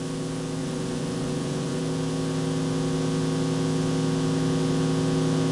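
Steady electrical mains hum, several low tones held together over faint hiss, slowly getting louder.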